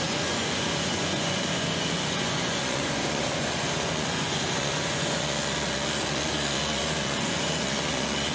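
Steady low machinery drone of a refrigeration compressor room, with the continuous hiss of an oxy-fuel torch flame brazing a pinhole leak in a copper discharge line.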